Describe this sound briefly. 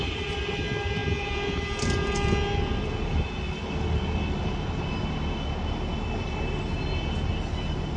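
Downtown street traffic.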